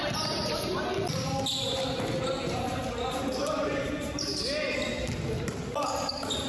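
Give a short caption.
A basketball bouncing repeatedly on an indoor court floor during a pickup game, with players' voices and calls echoing through a large gym hall.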